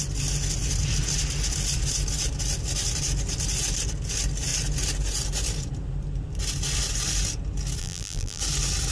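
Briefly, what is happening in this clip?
Clear plastic bag crinkling and dry leaves rustling as a cat noses into the bag of food and eats from it.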